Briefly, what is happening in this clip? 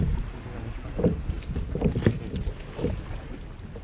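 Irregular knocks and bumps against a fishing kayak's hull and deck gear while a caught ladyfish is handled, over a low wind rumble on the microphone.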